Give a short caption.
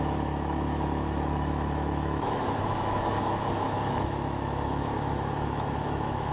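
ATV engine running under way, its pitch rising and falling with the throttle.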